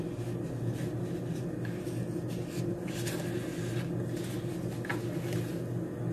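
Steady low machine hum, with a few faint paper rustles and clicks as the pages of a sticker book are turned and lifted.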